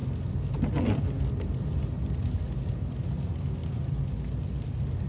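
Steady low engine and road rumble inside a moving car's cabin.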